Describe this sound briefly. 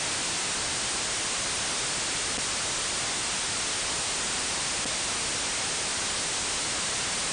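Loud, steady hiss like white noise or static, even and unchanging, strongest in the treble, with no other sound in it.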